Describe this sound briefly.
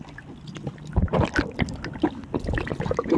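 Swimming-pool water heard through a phone's microphone held underwater: muffled bubbling and gurgling with many small clicks and knocks.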